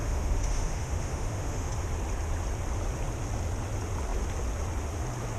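Shallow, rocky mountain river flowing over stones: a steady, even rush of water.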